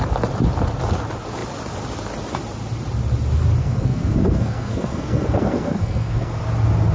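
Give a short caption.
4x4 trucks crawling over a rocky trail: a low, steady engine drone, with scattered clicks and knocks of loose rock under the tyres and wind rushing over the microphone.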